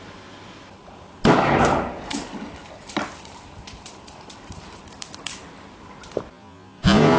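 Dry-ice bottle bomb bursting inside a PVC tube cannon floating in a swimming pool: one sudden loud bang about one and a half seconds in, then water splashing down with scattered short pops. The CO2 pressure has blown the end off the bottle's cap. A second sharp burst of noise comes near the end.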